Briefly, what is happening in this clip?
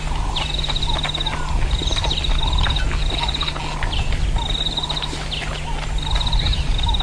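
African wild dog pups lapping water together: a running patter of quick, irregular wet clicks.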